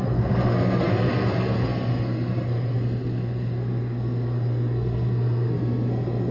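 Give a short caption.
HydroMassage water-jet bed running at pressure 7, speed 3: a steady pump hum with water jets swishing under the mattress.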